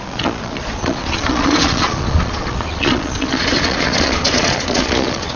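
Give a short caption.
Metal four-wheeled garden trolley rattling and clattering as a large dog tows it along, a quick uneven run of clicks and clanks from its frame and pull handle.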